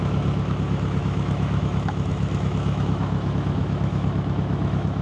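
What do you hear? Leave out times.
1953 Ford NAA Jubilee tractor's four-cylinder overhead-valve gasoline engine running steadily.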